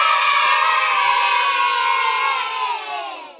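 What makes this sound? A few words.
children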